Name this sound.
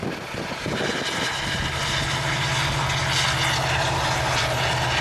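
freight train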